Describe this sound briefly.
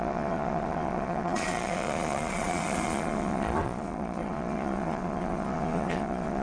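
Inside the cab of a 213 series electric train standing at a station, a steady hum from its running equipment.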